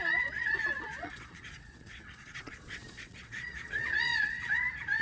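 A flock of white domestic ducks calling, a quick run of high calls at the start and another about four seconds in.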